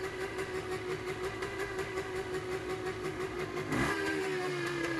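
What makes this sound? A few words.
motorcycle engine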